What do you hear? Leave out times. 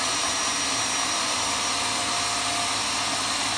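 Graco Magnum X5 airless paint sprayer running with a steady motor whine, its pump priming properly and pushing paint out through the prime tube into a bucket.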